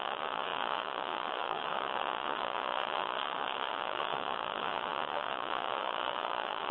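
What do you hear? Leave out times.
Steady din of a single-stream recycling sorting line: conveyor belts and sorting machinery running, carrying loads of mixed recyclables.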